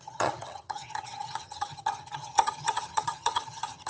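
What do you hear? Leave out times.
Metal spoon stirring milk and powdered milk in a stainless-steel tumbler: quick, irregular clinks and scrapes against the glass's sides.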